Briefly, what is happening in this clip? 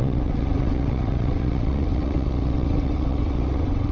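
Motorcycle engine running steadily as the bike rides a rough, rocky dirt track, heard from a camera mounted on the bike.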